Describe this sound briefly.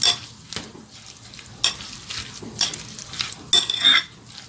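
Metal spoon stirring oil-dressed shredded white radish pickle in a glass bowl: soft, wet rustling of the vegetables, broken by several sharp clinks of the spoon against the glass.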